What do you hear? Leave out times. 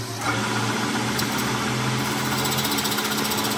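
Metal lathe with a low machine hum.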